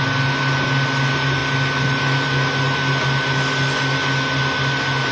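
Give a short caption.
Creality Ender 3 V2 3D printer running a print: a steady whir of its fans and motors, with a thin, steady high whine over a low hum.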